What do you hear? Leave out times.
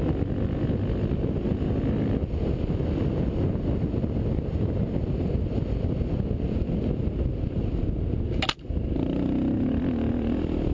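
Honda XR400's air-cooled single-cylinder four-stroke engine running hard under load, its note rising and falling with the throttle over a rough track. Three sharp knocks cut through.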